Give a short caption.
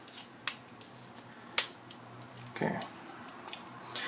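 Plastic drive tray of a Synology DS220+ NAS clicking and snapping as it is pressed onto a 3.5-inch hard drive: a scattered series of sharp ticks.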